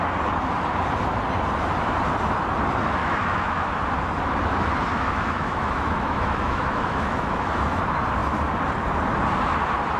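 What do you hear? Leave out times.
Freight train of loaded ballast hopper cars rolling past: a steady rush of steel wheels on rail.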